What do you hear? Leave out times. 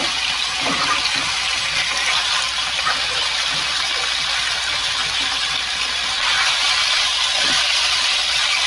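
Sliced pork sizzling steadily in a hot frying pan.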